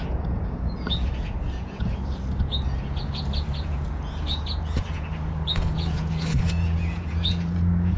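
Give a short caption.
Songbirds in an aviary chirping and singing in short, scattered phrases over a low steady hum.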